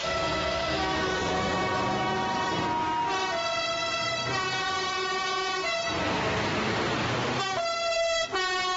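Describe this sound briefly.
Truck air horns sounding a run of long, loud multi-note blasts one after another, with short breaks and some changes of chord.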